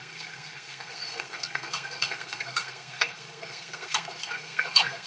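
Wire whisk faintly clicking against a stainless steel bowl as watery rice-flour batter is whisked smooth: a quick, irregular run of light ticks starting about half a second in.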